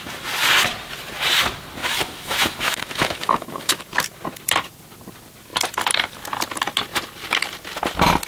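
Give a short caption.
Paper towel rustling as it wipes a steel tractor loader frame, with scattered clicks and knocks of steel parts being handled.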